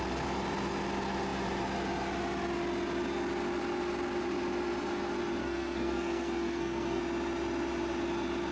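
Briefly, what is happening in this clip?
Mack MR front-loader garbage truck's diesel engine running as the truck creeps forward, with a strong steady tone whose pitch shifts slightly a few times.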